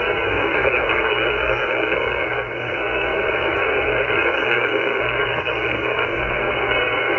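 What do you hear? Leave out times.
Power-line interference received by a Flex-1500 software-defined radio on the 75 m band: a steady hiss of noise filling the receiver's audio up to a sharp cutoff near 3 kHz. The noise comes from arcing on power lines several blocks away.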